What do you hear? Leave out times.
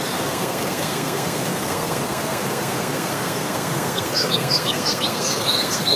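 Steady rushing of a river running over rapids.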